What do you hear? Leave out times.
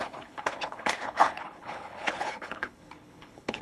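Plastic packaging and cardboard of a Funko Pop box handled by hand as the bagged vinyl figure is pulled out, crinkling and crackling.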